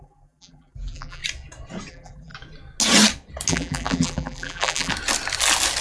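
Plastic shrink-wrap being torn and peeled off a sealed cardboard trading-card box, a dull knock from the box being handled, then loud crinkling and crackling from about two and a half seconds in.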